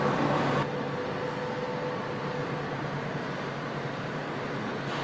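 A steady, fairly loud rumble with a low hum underneath, like machinery or a train; it drops a little and changes character about half a second in.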